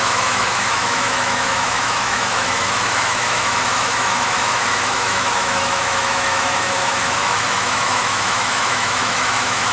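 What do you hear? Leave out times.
Motors of a homemade six-axis motion-control camera rig running as it drives the camera to its next position: a steady whirring hiss with faint whines mixed in.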